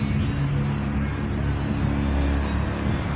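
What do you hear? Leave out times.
A motor vehicle running close by on the street.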